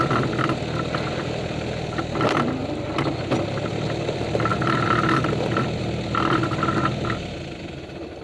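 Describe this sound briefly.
Allis-Chalmers B tractor's four-cylinder engine running steadily while the tractor drives slowly, heard close up from underneath it, with rattling and clicking from the chassis.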